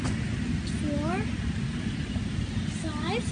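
A steady low rumble with two short rising squeaks about two seconds apart, from a backyard wooden swing set's chains and hangers.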